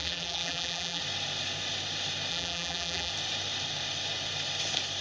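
Steady mechanical background noise, a constant hiss with a low hum beneath it, as from a machine or motor running without let-up.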